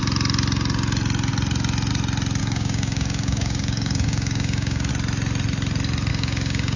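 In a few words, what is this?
excavator engine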